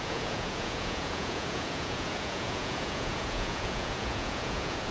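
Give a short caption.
Thompson Falls waterfall and the rapids below it: a loud, steady rush of falling and tumbling water.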